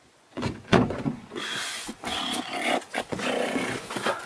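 Two sharp knocks about half a second apart, then irregular rustling and scraping: handling noise from someone moving around and working inside a truck cab.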